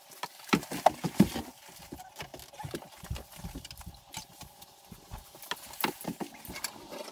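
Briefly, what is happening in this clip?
Irregular knocks, clicks and clunks of hard motorcycle pannier cases being handled, lifted and latched on and off the bike's pannier rack.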